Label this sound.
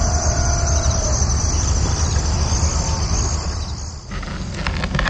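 toy tractor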